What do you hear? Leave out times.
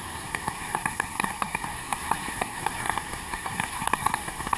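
Scooter ride heard through a GoPro: a faint steady engine hum under a constant, irregular clatter of clicks and knocks from the camera and mount rattling over the concrete road.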